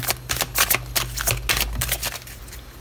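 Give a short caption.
An oracle card deck being shuffled by hand.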